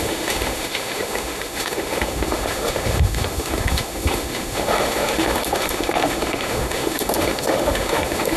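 Mountain bike rolling along a gravel trail: tyres crunching over the loose surface, with sharp knocks and rattles from the bike as it goes over bumps.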